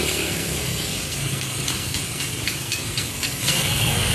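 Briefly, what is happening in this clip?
Noodles frying in a wok, a metal spatula scraping and clanking against the wok.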